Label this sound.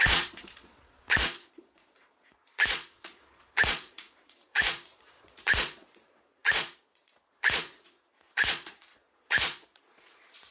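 airsoft gun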